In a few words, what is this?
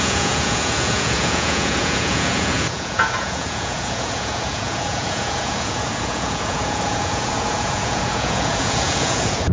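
vehicle interior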